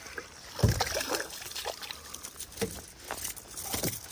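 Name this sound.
fish splashing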